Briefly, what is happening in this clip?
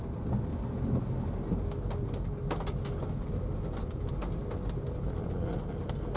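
Rain pattering on a car's roof and windshield, heard from inside the cabin: scattered sharp drop ticks over the steady low rumble of the engine and tyres as the car drives slowly.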